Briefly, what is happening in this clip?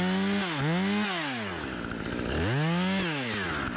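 Chainsaw running steadily, revved up and back down repeatedly.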